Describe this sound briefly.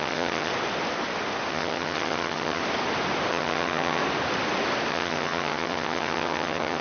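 Shallow rocky stream running steadily, water rushing over stones, with a few faint ticks scattered through it.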